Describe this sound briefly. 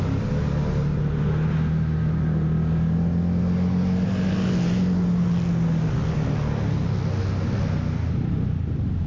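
Motorcycle engine running at low speed, close to the onboard microphone.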